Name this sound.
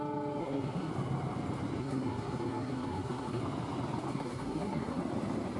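train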